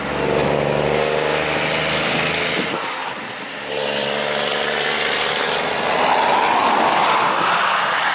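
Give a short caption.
Freightliner Argosy's 620 Cummins diesel through an 8-inch straight-pipe single stack, loud and working up through the gears as the truck pulls away. The note swells and drops back at each shift, with two brief sharp cracks near the first shifts.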